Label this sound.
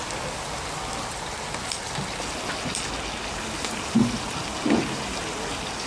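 rooster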